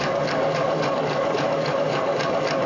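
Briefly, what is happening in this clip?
Domestic sewing machine free-motion quilting: the needle and hopping free-motion foot stitching through the quilt layers at a steady, fast, even speed.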